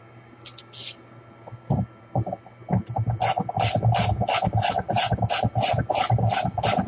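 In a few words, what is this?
ratchet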